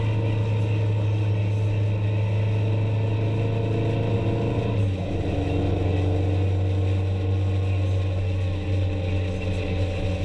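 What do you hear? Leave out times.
A road vehicle's engine running steadily while under way.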